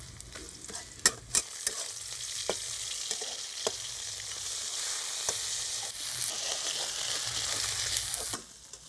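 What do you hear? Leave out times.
Food sizzling in hot oil in a steel kadai, with a metal spatula scraping and clinking against the pan as it is stirred.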